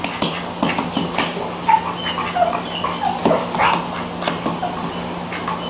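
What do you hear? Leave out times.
A cat and a duck scuffling on a wooden floor: scattered taps and scrapes, with a string of short squeaky animal cries.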